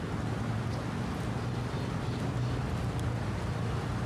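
Steady rain falling, an even hiss with a low rumble beneath it.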